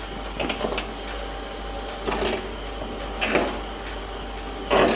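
Steel ladle stirring a boiling curry in an earthenware pot: short soft scrapes and swishes about once a second, the stirring done to keep the frothing curry from boiling over.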